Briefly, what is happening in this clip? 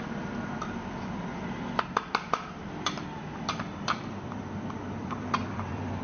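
A steel spoon stirring a thick paste of aloe vera gel and powder in a small container, clinking against its sides in irregular runs of sharp clicks.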